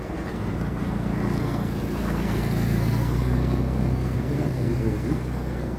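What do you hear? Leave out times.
Wading through rainwater flooding a street.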